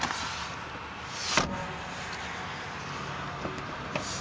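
Clicks and knocks of a Land Rover Freelander's folding rear seat being released and moved back into place, with a rustling swish of the seat about one and a half seconds in. A faint low steady hum runs underneath.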